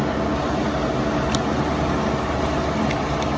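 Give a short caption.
A steady machine hum runs throughout.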